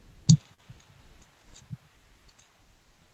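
One sharp click or tap about half a second in, with a few faint ticks after it over quiet room tone.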